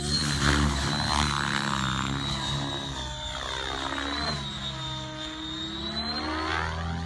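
Align T-REX 700E DFC electric RC helicopter in flight: a steady rotor hum with a high, thin whine over it, swelling and fading slightly as the helicopter moves about the sky.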